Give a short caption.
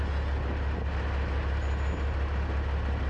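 Caterpillar C15 diesel of a Peterbilt 379 semi running at a steady low idle while the rig backs up slowly, with a few brief sharp clicks along the way.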